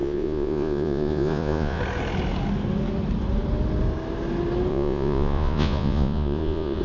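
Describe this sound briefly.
Dualtron Mini electric scooter's hub motor whining under way. The steady tone comes and goes with the throttle and rises in pitch as the scooter speeds up, over a constant rumble of wind and tyres on the road.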